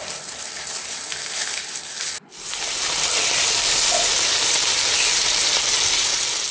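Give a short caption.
Kitchen scissors cutting a dry sheet of nori seaweed.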